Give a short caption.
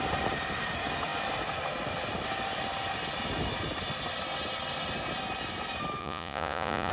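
Shantui crawler bulldozer working under load: its diesel engine running hard while the steel tracks clank and squeal as it pushes dirt.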